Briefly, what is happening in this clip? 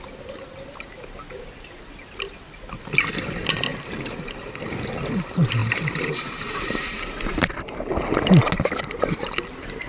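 Scuba diver breathing underwater: several drawn-out hisses of the breathing regulator on inhaling, four in all, with bubbling and clicking from exhaled air between them.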